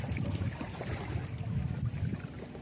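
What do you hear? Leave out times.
Water sloshing and splashing around someone wading, with wind buffeting the microphone.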